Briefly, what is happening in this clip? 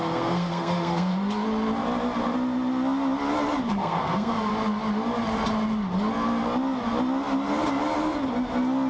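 Naturally aspirated four-cylinder Super1600 engine of an Alfa Romeo MiTo rallycross car, heard from inside the cockpit, revving hard. Its pitch climbs through each gear and drops sharply at every shift or lift, again and again through the lap.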